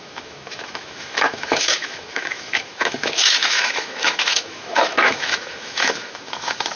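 Paper decal sheets and an instruction sheet rustling and crinkling as they are shuffled and turned over by hand, in irregular bursts with a few sharper crackles, the sharpest about four and a half seconds in.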